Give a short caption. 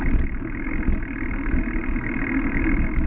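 Muffled, steady rumble of a bicycle rolling fast over a sandy dirt trail, heard through a GoPro on the bike: tyre and wind noise, with frequent rattling clicks as it jolts over bumps.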